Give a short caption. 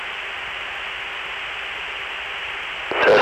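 Steady band-limited hiss on the aircraft's radio and intercom audio channel.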